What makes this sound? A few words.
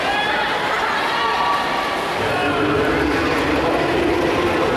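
crowd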